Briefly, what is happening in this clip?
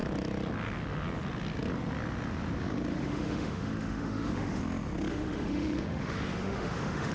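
Dirt bike engine revving hard and backing off again and again as the rider accelerates, shifts and slows around the track, heard up close from the riding bike. Wind buffets the microphone.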